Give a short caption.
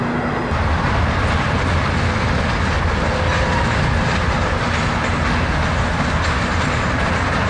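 Trains passing close by.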